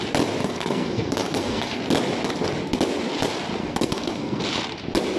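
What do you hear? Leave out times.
Many fireworks going off at once.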